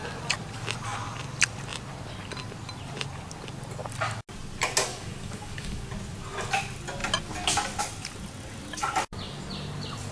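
Close-up eating sounds: chewing and lip smacks, with scattered light clicks of wooden chopsticks against the bowls.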